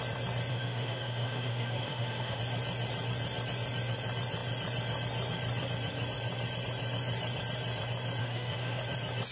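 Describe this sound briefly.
Small air compressor running with a steady whine.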